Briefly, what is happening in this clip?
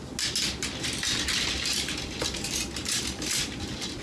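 Clothes hangers clinking and scraping on a closet rod while hanging clothes are sorted. Scattered clicks.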